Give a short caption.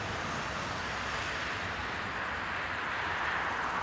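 Airbus A330-343X's two Rolls-Royce Trent 700 turbofans at take-off thrust during the take-off roll: a steady jet roar.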